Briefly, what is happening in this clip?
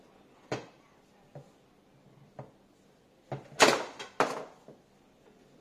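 Foosball being played on a JX 125 table: sharp, irregular knocks as the ball is struck by the men and hits the table.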